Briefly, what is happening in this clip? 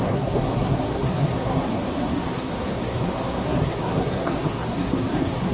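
Steady, muffled underwater rumble of sea water.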